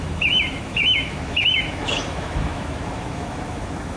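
A small bird giving three short, identical chirps about half a second apart, over steady low outdoor background noise.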